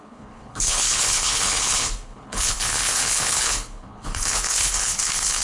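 Wire-feed welder arc crackling and sizzling as steel angle is welded to square steel tubing. It comes in three runs of a second or two each, with short breaks between, starting about half a second in.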